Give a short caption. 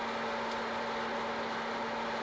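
Hot-air popcorn popper's fan motor running steadily, blowing hot air through dark-roasted coffee beans.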